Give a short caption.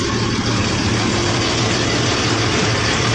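A bus's diesel engine idling steadily, a low hum under a haze of running noise.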